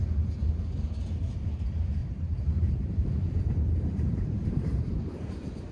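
Norfolk Southern freight train rolling past at close range: a steady low rumble of locomotive and cars on the rails.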